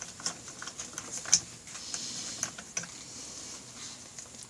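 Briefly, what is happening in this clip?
Irregular small metallic clicks and taps of bolts and a hand tool being handled on the top of a bare Honda Rebel 250 cylinder block.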